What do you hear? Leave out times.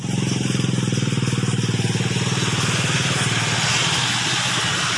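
City street traffic: engines of passing cars and motorcycles running steadily.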